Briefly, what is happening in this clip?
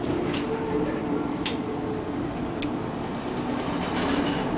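Tram running along street track, heard from inside the car: a steady rumble of wheels on rails with a drawn-out whining tone and several sharp clicks.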